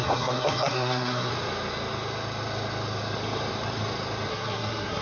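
Polaris Ranger utility vehicle's engine running steadily while driving along a dirt track. Its note eases slightly lower and quieter about one and a half seconds in.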